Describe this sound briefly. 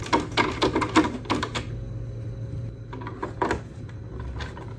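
Irregular runs of light clicks and taps of a screwdriver working on a robotic pool cleaner's plastic top plate.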